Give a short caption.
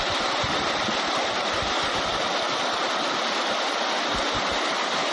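A small waterfall and cascading stream splashing steadily over limestone and calcareous tufa ledges, a constant rushing of water.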